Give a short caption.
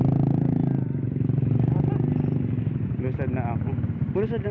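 Small motorcycle engine running steadily at low speed, heard from on the bike itself, with people's voices around it.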